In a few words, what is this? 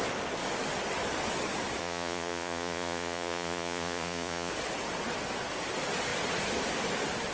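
ocean waves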